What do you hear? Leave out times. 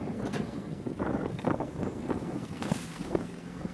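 Diesel engine of a JCB backhoe loader running.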